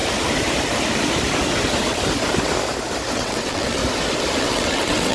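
Steady rushing noise of a very tall waterfall, water dropping about 144 m onto rock, without a break or change.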